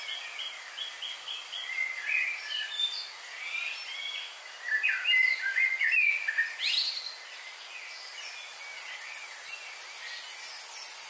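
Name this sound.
bird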